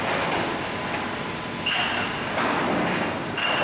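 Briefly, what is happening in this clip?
Automatic wrap-around case packer running: continuous mechanical clatter with irregular knocks and several short, high pings as bottles are fed along the conveyor.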